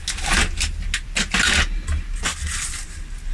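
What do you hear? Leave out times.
Plastic wrap crinkling in a few short rustles as a shrink-wrapped circular saw blade is picked up and handled, over a faint steady low hum.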